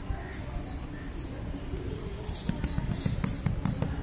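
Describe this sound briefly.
A domestic cat yowling.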